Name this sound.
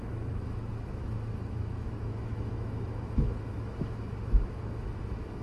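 livewell water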